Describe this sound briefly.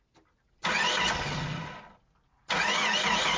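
A car engine being started again and again, as separate takes.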